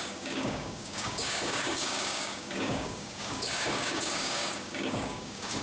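Arburg Allrounder 470 A Alldrive electric injection moulding machine running its production cycle for flat caps. A steady hum runs under repeated hisses and clunks about once a second.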